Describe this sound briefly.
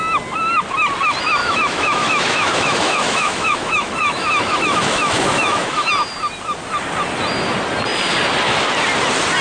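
Ocean surf washing in slow swells.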